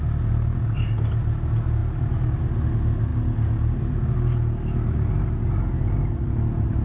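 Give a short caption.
Honda CB1000R's inline-four engine running steadily at low revs, a low even engine hum, as the motorcycle pulls away slowly.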